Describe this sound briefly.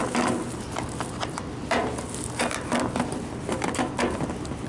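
A plastic snap-lock food container being pulled out of a hole in a metal housing and handled, with irregular clicks, knocks and scrapes of plastic against metal.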